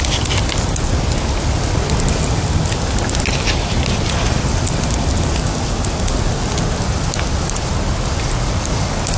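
Wood campfire crackling, with scattered sharp pops over a steady low rumble.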